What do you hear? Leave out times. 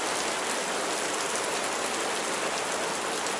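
Steady rain falling, an even hiss with the patter of individual drops striking leaves and surfaces.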